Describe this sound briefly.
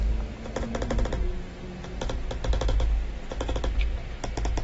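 A stylus tapping and scratching on a tablet's writing surface during handwriting.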